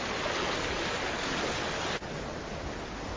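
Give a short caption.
Rushing creek water running over rapids, a steady noise.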